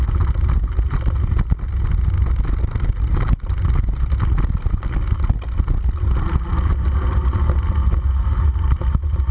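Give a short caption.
Steady low rumble of wind and ride vibration on a bike-mounted camera's microphone as a bicycle rolls over a rough dirt trail, with frequent small rattles and knocks from the bike over the bumps.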